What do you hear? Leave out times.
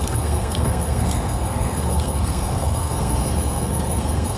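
Eating sounds from a mouthful of soft soursop pulp.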